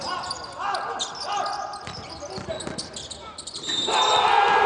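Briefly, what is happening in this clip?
Basketball game sound from the court: a ball bouncing on the hardwood floor in sharp thuds among voices.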